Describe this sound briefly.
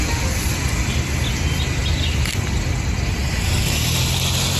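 A car passing on a wet street.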